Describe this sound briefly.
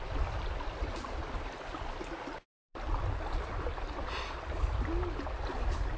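Running stream water, a steady rush.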